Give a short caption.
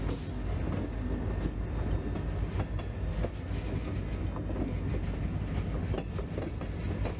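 CSX diesel freight locomotives' air horn sounding two long blasts for the grade crossing, a chord of several tones.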